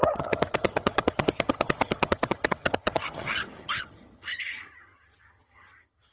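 A man imitating a monkey: rising-and-falling hooting calls speed up into a fast chatter of about ten calls a second, then break off into a few breathy, screechy bursts that fade away.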